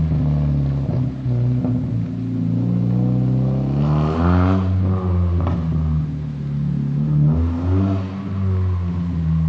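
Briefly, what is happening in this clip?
1996 Mazda Miata's four-cylinder engine through a decatted, hand-made stainless cat-back exhaust with a racing muffler, revving up and dropping back again and again, with sharp pops at several of the peaks.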